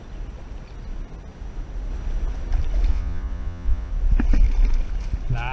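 A hooked trout splashing at the water's surface as it is brought to the landing net. Near the end comes a person's long, wavering vocal exclamation, which is the loudest sound.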